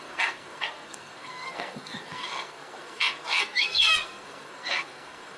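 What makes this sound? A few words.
cockatoo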